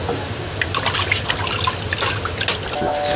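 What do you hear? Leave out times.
A kitchen knife crunching through the crisp breaded coating of a fried pork cutlet on a wooden board, with irregular crackles and snaps over a steady low hum.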